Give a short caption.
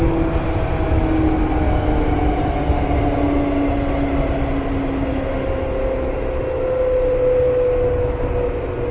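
Seibu 2000 series electric train running, heard from inside the car: a steady rumble of wheels on rail under the whine of the traction motors and gears.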